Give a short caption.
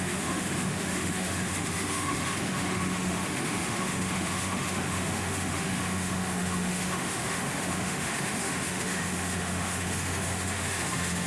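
Kubota combine harvester's engine running steadily with a constant low hum and mechanical clatter.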